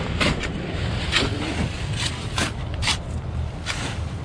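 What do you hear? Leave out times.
A series of about a dozen short, sharp scrapes and knocks at irregular intervals, over a steady low rumble.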